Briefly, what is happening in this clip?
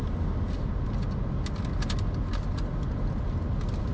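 Steady low road and tyre noise of a car driving at highway speed, heard from inside the cabin.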